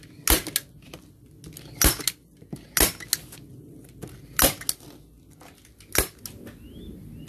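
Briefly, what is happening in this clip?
Hand staple gun driving staples through reinforced greenhouse film into a wooden frame.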